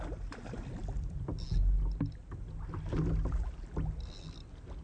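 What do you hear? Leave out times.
Water slapping against a plastic kayak hull and wind buffeting an action camera's microphone, with an uneven low rumble and many small knocks and rattles.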